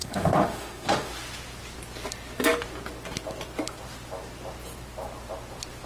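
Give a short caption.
Scattered light knocks and clicks of a metal pot and other kitchen containers being handled over a countertop.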